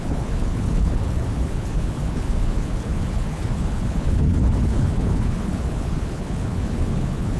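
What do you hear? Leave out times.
Steady rain with rolling thunder.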